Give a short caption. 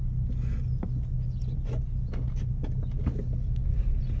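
A steady low hum, with scattered light metallic clicks and knocks of a wrench on the camshaft sprocket bolt as the sprocket is turned to line up the timing marks on a Chrysler 3.5L V6.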